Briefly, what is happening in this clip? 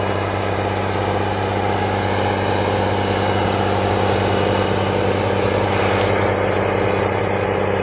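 Rába 245 articulated tractor's six-cylinder diesel engine running steadily under load while pulling a seedbed cultivator.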